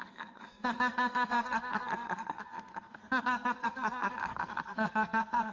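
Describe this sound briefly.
A woman's voice doing the kuntilanak ghost's rapid 'hihihi' cackling laugh. It comes in five long bouts, each starting loud and fading away.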